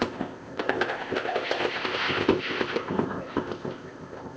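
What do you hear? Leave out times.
Many fireworks and firecrackers going off across a city at once: a dense, unbroken barrage of bangs and crackling.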